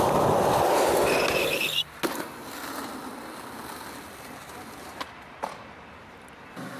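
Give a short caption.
Skateboard wheels rolling over concrete.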